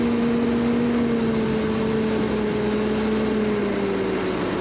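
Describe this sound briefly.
New Holland tractor's diesel engine working hard as it pulls a cultivator deep through the soil, heard close to the exhaust stack.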